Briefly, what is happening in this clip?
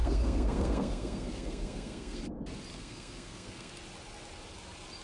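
Steady rain falling.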